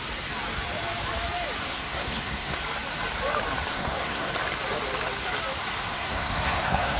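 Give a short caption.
Hail falling hard, a dense steady hiss of hailstones hitting the road and cars.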